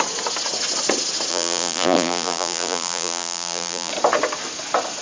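Scattered small clicks and scratchy rustles, with one louder knock about two seconds in and a run of ticks near the end, over a faint steady high hiss.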